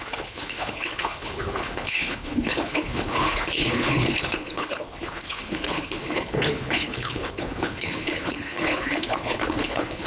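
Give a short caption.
A person eating ogbono soup and fufu with the bare hand: chewing and mouth sounds, wet sticky noises of fingers in the slimy soup and fish, and scattered sharp clicks throughout.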